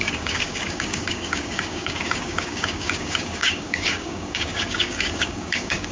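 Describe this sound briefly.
Small silicone spatula stirring and scraping a thick white mixture in a tiny stainless steel bowl.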